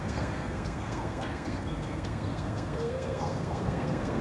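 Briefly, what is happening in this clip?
Outdoor ambience: a steady low rumble.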